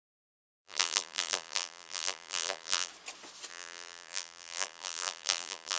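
A deck of tarot cards being shuffled by hand: a run of sharp card clicks and slaps, dense at first and more spaced out in the second half. It starts after about a second of dead silence.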